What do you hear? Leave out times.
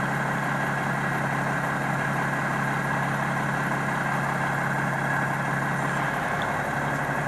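Crane truck's engine running steadily while the crane works.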